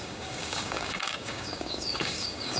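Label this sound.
bird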